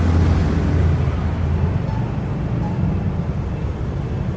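Steady street traffic noise: a low rumble under a hiss.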